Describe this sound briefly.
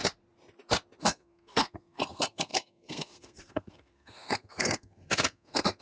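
Sharp metal clicks and knocks, in irregular bunches, as a screw-type C-frame press is tightened to push a universal-joint bearing cup into a double cardan drive shaft yoke.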